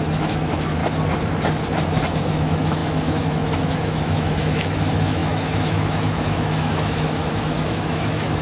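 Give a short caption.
Hot umu stones sizzling and crackling as they are worked through coconut cream in a wooden tanoa bowl, the oil flaring into flames as the cream caramelises into sosi for fa'ausi. A steady low hum runs underneath.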